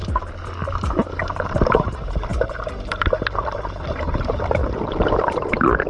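Underwater sound picked up by a diving camera over a reef: a constant crackle of sharp clicks and bubbly gurgling over a steady low rumble.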